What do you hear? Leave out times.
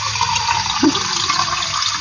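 Tap water running from a faucet-mounted water purifier filter and pouring into a drinking glass: a steady splashing stream.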